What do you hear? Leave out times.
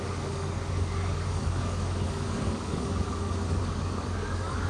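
Street traffic, with a large vehicle's engine running close by.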